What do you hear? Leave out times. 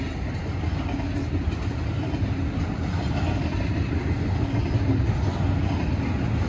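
Double-stack intermodal freight train's container well cars passing close by at speed: a steady rumble of steel wheels on rail, with recurring sharper clatters.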